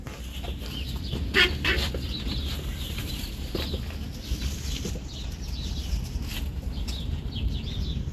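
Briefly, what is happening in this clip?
Birds calling over and over in short, high, falling chirps.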